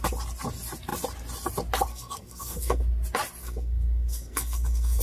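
Photo prints and paper pieces being handled and slid about on a craft table: scattered light taps, scrapes and rustles, over a low rumble that swells and fades.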